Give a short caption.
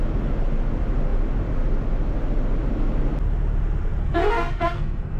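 Ashok Leyland bus's diesel engine running under way, heard from the driver's cab.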